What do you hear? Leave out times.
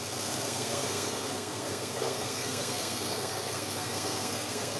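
Vegetables sizzling in a wok over a gas wok burner as they are stir-fried with a metal ladle, which scrapes and clacks against the wok again and again.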